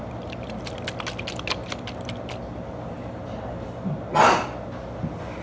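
Quick run of small plastic clicks as the cap of a dot-paint marker bottle is twisted, then a short sharp sniff about four and a half seconds in, over a steady low room hum.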